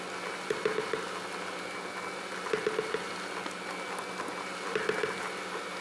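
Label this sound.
stand mixer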